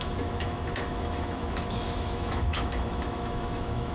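A garden hose fitting being screwed onto the brass water inlet of a pressure washer pump, giving a few light clicks and taps, two close together about three seconds in.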